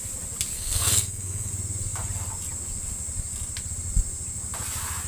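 Steady high-pitched insect drone, crickets or cicadas, over a low steady hum, with a few light clicks and one sharper knock about four seconds in.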